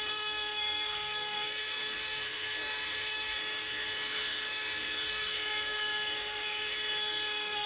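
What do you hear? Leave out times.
Small electric power tool sanding tulsi wood beads, its motor running with a steady whine.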